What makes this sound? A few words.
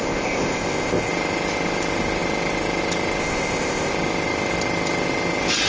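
spray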